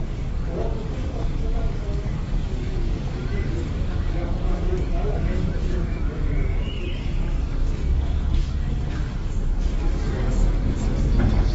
Maribor, Nova vas, Stantetova ulica - residential area ambience
ambience between two blocks of buildings. nothing special happened, which is nice sometimes.
(SD702 DPA4060)